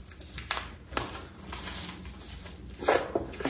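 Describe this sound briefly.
Keyboard's cardboard box and its packing being opened and handled by hand.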